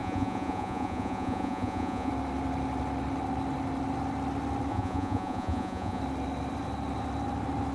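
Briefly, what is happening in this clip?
Malkit combine harvester running while harvesting maize.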